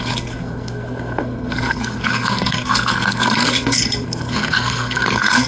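Costume jewelry, metal chains and beads, clinking and jangling against itself and the inside of a glass jar as a hand rummages through it. A few light clicks at first, then steady clinking from about one and a half seconds in.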